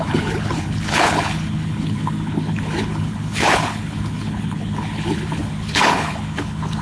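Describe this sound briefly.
Muddy water bailed out of a shallow pool with a plastic bucket.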